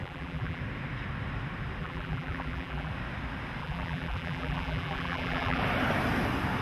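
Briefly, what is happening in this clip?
Narrow-gauge steam locomotive's whistle.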